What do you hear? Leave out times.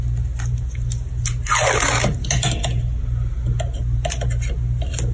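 Washi tape being pulled off its roll and torn.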